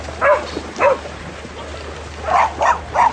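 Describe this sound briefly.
Dogs barking: short single barks, about a dozen, scattered irregularly.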